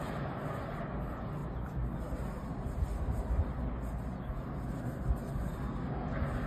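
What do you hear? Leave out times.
Steady low background hum and hiss, with a few faint, brief rustles from hands working yarn with a crochet hook.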